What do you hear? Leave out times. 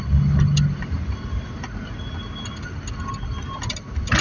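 Low, steady rumble inside a car's cabin, with a few scattered sharp clicks.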